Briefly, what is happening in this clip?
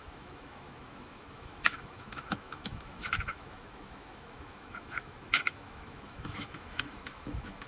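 Scattered light clicks and taps, irregularly spaced, from a plastic eloop power bank and its built-in charging cables being handled, the cable plugs pulled from their slots.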